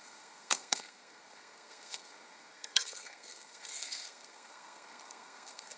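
A Falco Storm traditional bow loosed about half a second in: two sharp snaps of the string and arrow close together. Another sharp click follows, then the rustle and light clicks of the next arrow being drawn and nocked on the string.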